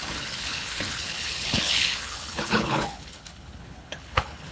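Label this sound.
frying butter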